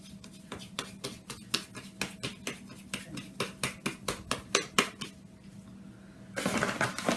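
Soft dough ball being patted and slapped between floured palms, a quick run of light slaps about three or four a second that stops about five seconds in. Near the end comes a short scuffing noise as hands work on the floured table.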